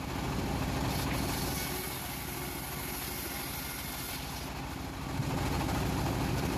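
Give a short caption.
Engine-driven homemade band sawmill running and sawing teak into planks: a steady engine drone under the high hiss of the blade in the wood. The hiss breaks off briefly several times.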